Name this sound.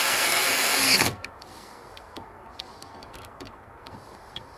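cordless drill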